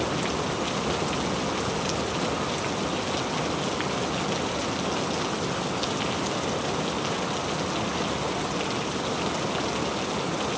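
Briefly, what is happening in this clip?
Steady rain falling: an even hiss with a few sharper drop ticks here and there.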